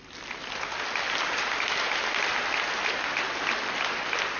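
Large theatre audience applauding, the clapping swelling over the first second and then holding steady.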